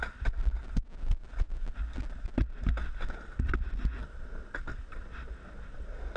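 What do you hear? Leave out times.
Skateboard riding back and forth on a mini ramp: a steady rolling rumble from the wheels, broken by many sharp clacks and knocks of the board and wheels hitting the ramp and coping.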